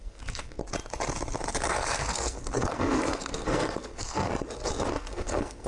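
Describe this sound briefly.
A person biting and chewing chunks of refrozen freezer-frost ice: a dense, irregular run of crisp crunches close on the microphone.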